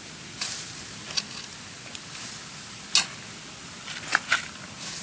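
Small hand trowel digging in stony soil: a handful of short, sharp clicks and scrapes as the blade works the ground, the loudest a little past the middle and two close together near the end.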